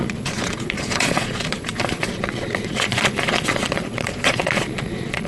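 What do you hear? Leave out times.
Plastic foil blind-bag wrapper of a mystery pack being crinkled and torn open by hand, with irregular crackles and rustles.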